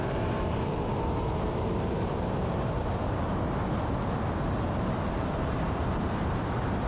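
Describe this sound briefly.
A V8 performance car with a 10-speed automatic accelerating hard at full throttle, its engine pitch climbing through the gears as speed builds from about 60 to over 130 mph. It is heard from inside the car under heavy wind and road noise.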